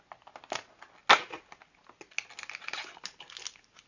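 A cardboard advent-calendar door popped open with one sharp snap about a second in, amid light scratching of fingers on cardboard. Then a small clear plastic treat packet crinkles as it is pulled out and handled.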